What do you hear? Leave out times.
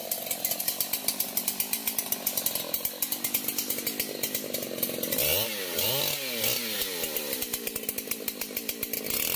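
Large two-stroke chainsaw running hard while cutting into a big tree trunk.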